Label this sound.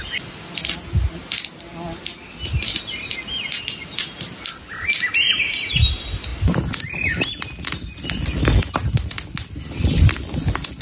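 birds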